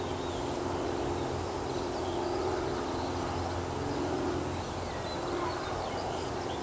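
Open-country ambience: faint, scattered bird chirps over a steady low hum from a distant engine.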